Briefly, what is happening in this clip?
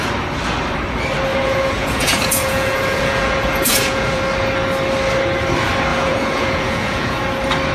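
Steady background hum and hiss.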